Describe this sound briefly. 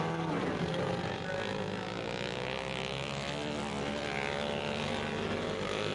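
Several dirt-track racing motorcycles running at speed around a dirt oval, their engines revving and changing pitch through the laps.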